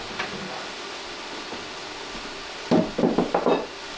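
Beef steak, onion and garlic sizzling steadily in hot grapeseed oil in an Instant Pot on its sauté setting. A few sharp knocks come about two and a half seconds in.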